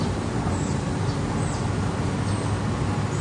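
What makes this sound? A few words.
bird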